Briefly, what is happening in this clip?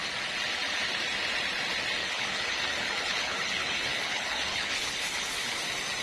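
Band sawmill running steadily, its blade ripping a slab off an old log, a constant high whine over a dense hiss.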